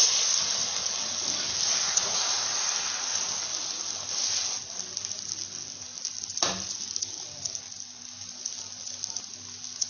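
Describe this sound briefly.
Egg omelette frying in a steel pan.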